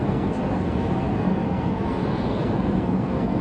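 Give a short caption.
Cabin noise of a Shinkansen bullet train running at about 310 km/h: a steady rumble and rush of wheels and air, with a low hum held throughout.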